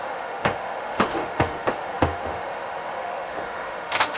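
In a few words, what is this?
soldering iron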